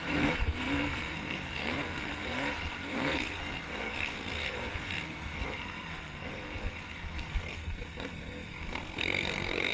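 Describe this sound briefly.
KTM motocross bike engine revving hard and dropping off again and again as the rider throttles, shifts and rolls off through corners and jumps, heard from a camera mounted on the bike, with steady wind hiss over it.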